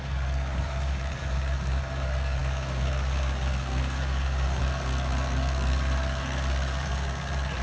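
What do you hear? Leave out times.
Heavy diesel engines of earthmoving machinery running steadily in a deep, continuous rumble.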